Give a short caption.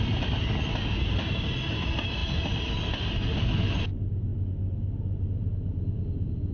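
Freight train of intermodal well cars rolling past close by.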